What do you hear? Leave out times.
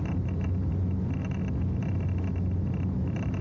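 Motorboat running steadily at cruising speed: an even, low engine drone with a steady hum, mixed with the rush of wind and water along the hull.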